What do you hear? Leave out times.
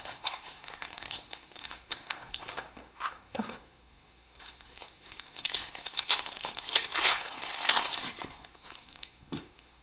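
Hands opening a Panini Obsidian trading-card box and tearing open the card pack.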